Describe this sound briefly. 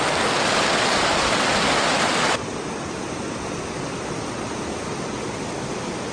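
Clear river water rushing over stones in shallow rapids.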